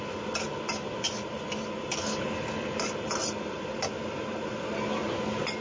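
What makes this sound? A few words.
spatula and wok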